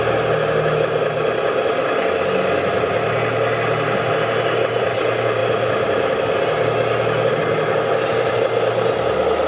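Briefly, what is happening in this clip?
A 1:16 scale radio-controlled Liebherr 634 crawler loader and model tipper truck running.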